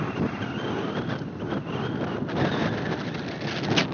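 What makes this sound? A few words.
wind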